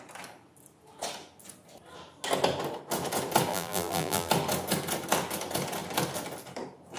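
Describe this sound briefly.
Ratcheting screwdriver clicking rapidly and evenly as it turns out headlight mounting screws.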